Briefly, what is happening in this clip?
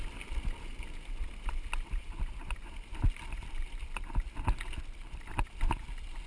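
Wind rumble and road noise on a handlebar-mounted camera of a mountain bike riding a gravel dirt road.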